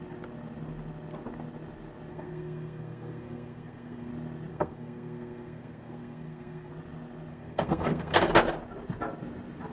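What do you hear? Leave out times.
Elevator car running: a steady low machine hum with several tones, and a few sharp clicks and knocks.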